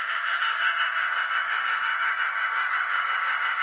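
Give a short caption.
Sound-fitted model Class 66 diesel locomotive playing its diesel engine sound through a small on-board speaker, running steadily.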